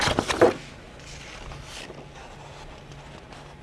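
A few short rustles and clicks of paper being handled in the first second, then quiet room tone with a faint low hum.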